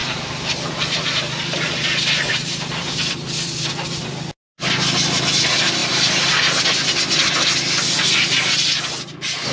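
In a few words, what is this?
compressed air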